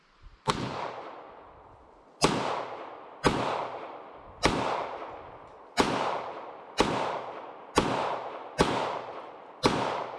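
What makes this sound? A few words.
pistol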